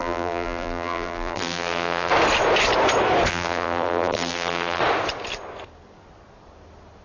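Rifle shots: two loud reports, about three seconds apart, each followed by a long rolling echo. The sound cuts off about six seconds in, leaving a low hiss.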